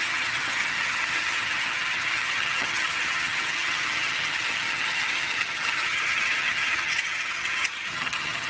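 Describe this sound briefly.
A steady hiss over the pot for the first two-thirds.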